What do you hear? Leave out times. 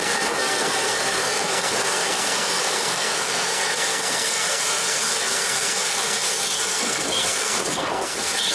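Kubota DR575 five-row combine harvester running loud and steady as it cuts rice.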